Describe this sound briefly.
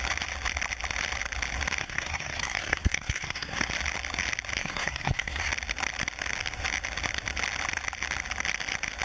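A car driving on a wet road in rain: a steady hiss of tyres on the wet surface and rain on the car over a low rumble, with a few sharp clicks scattered through.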